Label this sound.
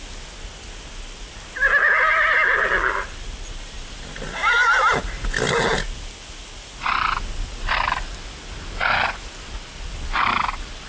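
koala, horse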